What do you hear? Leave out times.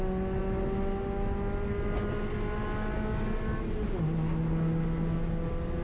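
Muffler-deleted 1.5-litre four-cylinder engine of a 2008 Honda Fit Sport, heard from inside the cabin, accelerating hard through the gears. Its note climbs steadily in pitch, with two upshifts.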